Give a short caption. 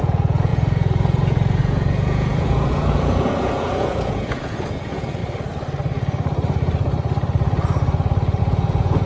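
Suzuki Gixxer SF single-cylinder engine running as the motorcycle is ridden along a dirt trail.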